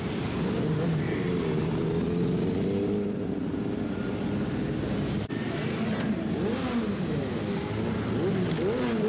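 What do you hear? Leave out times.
Many motorcycles riding past one after another in a column, engines running and revving, the pitch of each falling as it passes.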